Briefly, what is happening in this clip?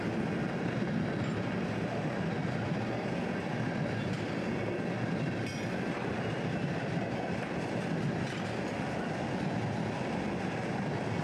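Empty ethanol tank cars of a freight train rolling past: the steady rumble and clatter of steel wheels on the rails.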